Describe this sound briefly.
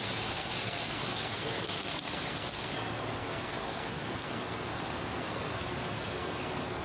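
Heavy rain falling steadily, a dense even hiss.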